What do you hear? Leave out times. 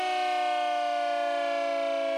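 Castle Castings air-raid siren winding up.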